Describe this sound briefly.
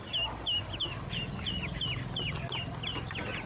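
A group of ducklings peeping continually.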